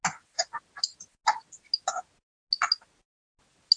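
About a dozen faint, irregular clicks and taps of a stylus on a pen tablet during handwriting.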